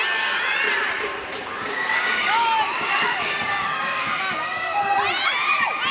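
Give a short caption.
Crowd of spectators shouting and cheering at a basketball game, with a basketball bouncing on the court.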